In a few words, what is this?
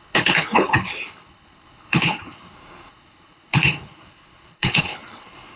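computer keyboard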